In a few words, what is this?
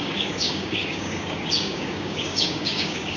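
bird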